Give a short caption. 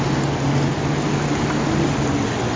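Jet ski engines droning steadily, with the wash of surf and wind noise on the microphone.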